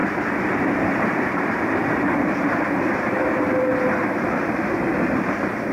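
Stainless steel double-deck suburban electric train passing close by: a steady noise of wheels running on the rails.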